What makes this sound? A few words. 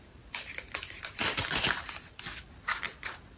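plastic beads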